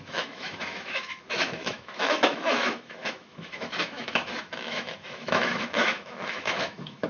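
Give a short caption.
Two inflated 260 latex modelling balloons being handled and tied together at their knotted ends: irregular short noises of latex rubbing under the fingers, with no steady tone.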